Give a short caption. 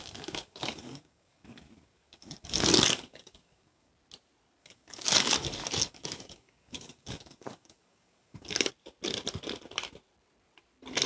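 Clear plastic bags of Lego bricks crinkling and rustling as they are picked up and moved, in irregular bursts with short pauses between them.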